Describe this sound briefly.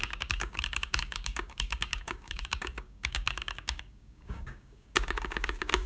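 Typing on a mechanical keyboard: a Drop Tokyo60 with lubed Novelkeys Cream linear switches and ABS keycaps.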